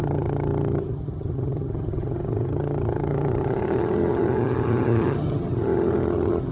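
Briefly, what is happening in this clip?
Suzuki Satria FU 150 single-cylinder four-stroke engine heard from the rider's seat under hard acceleration. It is rising in pitch through the revs with sudden drops at the upshifts, and a few brief dips where the throttle is let off and opened again.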